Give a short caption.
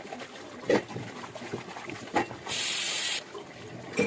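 Hand-washing dishes in rubber gloves: scrubbing and rinsing with water splashing, and dishes and lids knocking and clinking now and then.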